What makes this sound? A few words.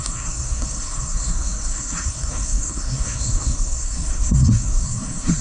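ambience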